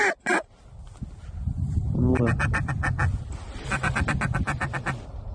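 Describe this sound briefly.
Hand-blown duck call sounding close by: four loud quacks in quick succession, each falling in pitch.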